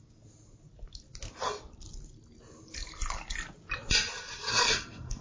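Hot chicken stock dripping and splashing as cooked chicken pieces are lifted out of the pot with metal tongs, with a sharp click about three and a half seconds in and a louder splash right after.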